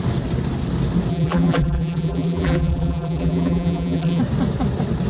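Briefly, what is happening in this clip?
Steady low hum of the boat's motor, with a few sharp knocks on the boat's deck.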